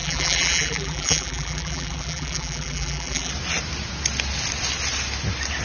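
Leaves rustling and crackling as a bundle of leaves is turned in the hands while being lit, with a sharp click about a second in and a smaller one at about four seconds, over a low steady rumble.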